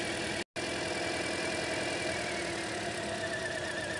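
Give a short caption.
2010 Toyota Corolla's 1.8-litre four-cylinder engine idling with a dead miss on cylinder 1 from a failed ignition coil, with a steady high whine over it. The engine note shifts a few times as another cylinder's ignition coil is unplugged with the engine running.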